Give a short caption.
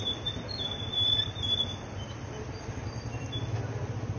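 Deep-frying at a pakora stall: oil sizzling in a kadhai over a steady low hum. A loud, high-pitched squeal.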